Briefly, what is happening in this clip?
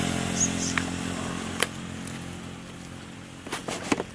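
A motor vehicle engine passing by.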